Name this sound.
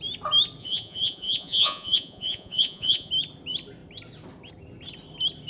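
duckling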